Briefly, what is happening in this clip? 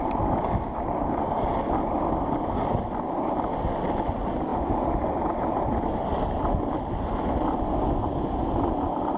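Longboard wheels rolling on rough asphalt, a loud, steady rumble heard close up from a camera mounted on the deck.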